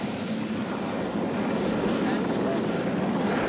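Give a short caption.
Marine One, a Sikorsky Sea King helicopter, running as it comes in and taxis: rotor and turbine noise with a steady low hum.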